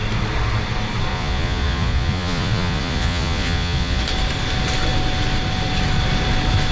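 Steady low mechanical rumble, like an engine or machine running, with a few faint clicks of side cutters snipping plastic-coated wire mesh.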